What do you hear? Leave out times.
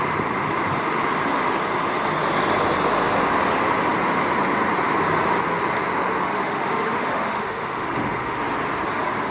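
Fire engines moving off on an emergency run along a city street: engine and traffic noise throughout.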